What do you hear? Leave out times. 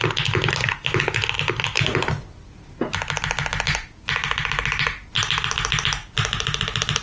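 Mode 80 mechanical keyboard with lubed Everglide Aqua King linear switches on an FR4 plate and GMK keycaps, typed on fast and continuously as a dense stream of key clacks.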